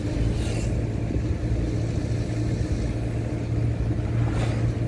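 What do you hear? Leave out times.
Vehicle engine running with road noise while driving steadily.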